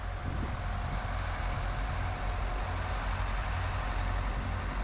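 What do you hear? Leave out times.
Doe Triple D tractor's twin diesel engines running steadily under load while pulling a reversible plough, a deep rumble with a faint steady whine above it.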